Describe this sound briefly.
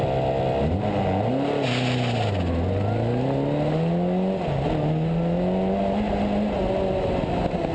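Formula Ford single-seater's engine heard from on board during an autocross run.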